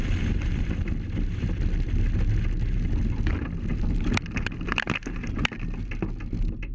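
Wind buffeting the microphone over the low rumble of a car driving at speed. About four and a half to five and a half seconds in, a cluster of sharp knocks and clattering as a car crashes alongside, with debris flying.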